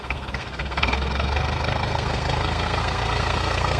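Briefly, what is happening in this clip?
Old wheeled tractor's engine running steadily under load as it pulls a four-row corn planter, growing louder as it approaches.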